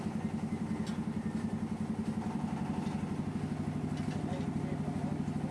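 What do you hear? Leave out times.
Motor-driven mincing machine grinding fried peanuts and dried red chillies, running steadily with a fast, even pulsing drone from its drive.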